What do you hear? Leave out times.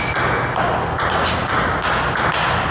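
Table tennis rally.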